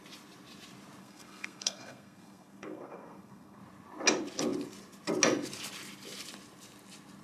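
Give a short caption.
Clicks, knocks and clatter of metal tools and parts being handled at a lathe while a tap is set up in the tailstock.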